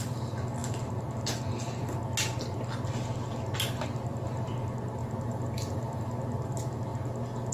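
Eating crispy fried chicken wings: irregular sharp crunches and mouth clicks about once a second as the breaded skin is bitten and chewed, the loudest about two seconds in, over a steady low hum.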